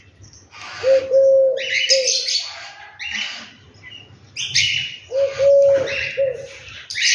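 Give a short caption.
House sparrows chirping constantly.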